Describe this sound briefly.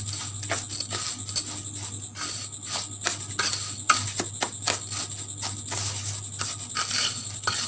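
Steel spoon stirring raw rice on a stainless steel plate: repeated clinks and scrapes of metal on metal, with a few louder knocks of the spoon on the plate.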